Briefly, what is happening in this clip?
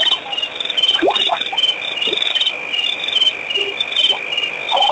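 Night chorus of insects at a waterhole, a steady high trill with a fast pulsing rhythm.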